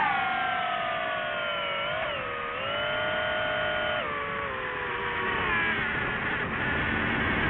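Electric motor and propeller of a drone whining in flight, the pitch falling as the throttle eases off, with a brief wobble up about two seconds in and a step down at about four seconds. The whine then sinks into a steady rush of noise.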